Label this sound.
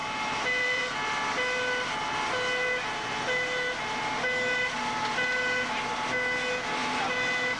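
siren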